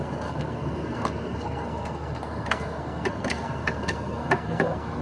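A string of light, sharp clicks and taps from a golgappa vendor's hands working among steel pots, bowls and crisp puris, mostly in the second half, over a steady background hum of street noise.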